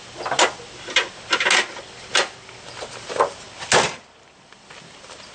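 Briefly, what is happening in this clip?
A car's hood being lowered and slammed shut: a run of knocks and clunks.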